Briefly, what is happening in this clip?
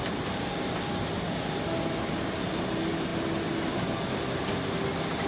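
A steady, loud rushing engine noise of the aircraft kind, with faint sustained notes underneath.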